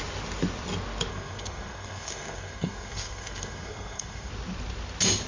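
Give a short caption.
Scattered light clicks and small clatter of hand tools and a small drill motor being handled while a wire is soldered onto the motor's terminal.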